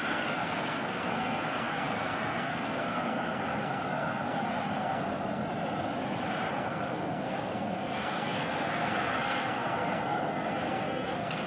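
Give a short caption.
Propane jet burner running at full flame under a large crawfish boil pot: a loud, steady roar.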